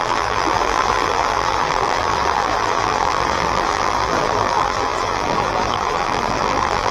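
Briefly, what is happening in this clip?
Steady rush of flowing water.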